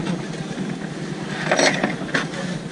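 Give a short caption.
Metal engine valve-train parts, pushrods and rocker arms, clinking and rattling as they are handled in a plastic bucket.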